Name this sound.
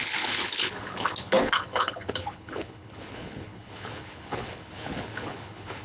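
water tap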